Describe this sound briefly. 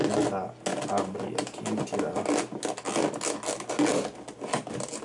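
Stiff clear plastic packaging being pulled and handled inside a cardboard box: irregular crinkling, rustling and clicking of the plastic inserts around the boxed statues.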